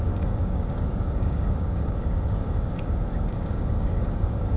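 Steady low hum inside a parked car, with faint, scattered mouth clicks from a man chewing a mouthful of meat.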